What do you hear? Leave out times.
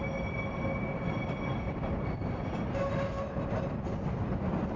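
Chicago "L" rapid-transit train rounding a sharp curve on the elevated steel structure. Its wheels squeal in high steady tones that come and go over the rumble of the cars on the track.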